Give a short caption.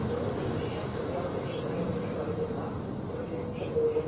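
Polregio passenger train hauled by an EP07P electric locomotive rolling past along the platform: steady rumble of wheels on rail with a thin squealing tone from the wheels and scattered clicks over the rail joints as the coaches go by.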